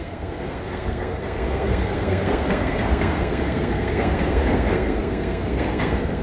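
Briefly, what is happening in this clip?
Subway train rumbling through the station.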